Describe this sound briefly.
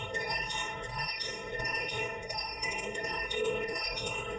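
Hand-held bamboo tube chime, moved gently so its striker keeps hitting the tuned chimes inside: a continuous wash of overlapping ringing tones with quick tinkling strikes.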